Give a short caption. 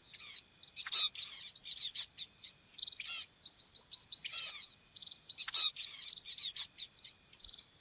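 Munias, small grass finches, chirping.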